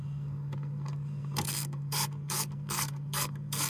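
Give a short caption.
A ratcheting hand tool clicking in short rapid bursts, several times over, above a steady low hum.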